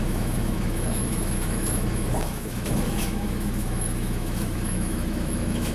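Ikarus 405 city bus's engine running, heard from inside the passenger cabin as a steady low drone that dips briefly about two and a half seconds in. A few sharp clicks come near the end.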